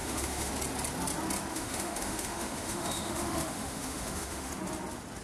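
Belarus tractor's diesel engine running as the tractor drives along a paved lane, a steady rumble with a fast clattering rhythm that fades slightly near the end.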